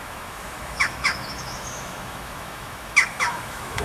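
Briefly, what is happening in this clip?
Jackdaws calling.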